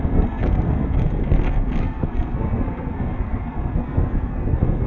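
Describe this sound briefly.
Wind buffeting a camera microphone on a moving road bike, mixed with low tyre and road rumble.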